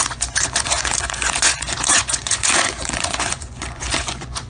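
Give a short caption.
Foil wrapper of a trading-card pack crinkling and tearing as it is opened.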